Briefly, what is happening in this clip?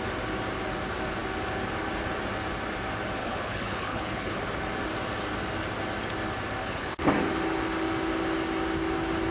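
Heavy diesel construction machinery running with a steady engine hum.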